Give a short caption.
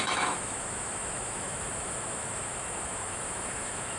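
An aluminium drinks can knocking and clattering on a wooden tabletop as a monkey handles it.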